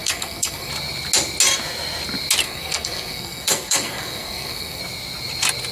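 A click-type torque wrench set to 70 ft-lb clicking sharply as it is pulled on each bolt of a Cummins ISX engine's overhead, the clicks coming mostly in close pairs about once a second. Each click signals the set torque has been reached, confirming the bolt is already tight. A faint steady high whine runs underneath.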